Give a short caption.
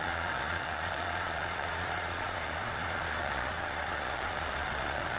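KiHa 110 series diesel railcar standing at the platform with its diesel engine idling in a steady low drone.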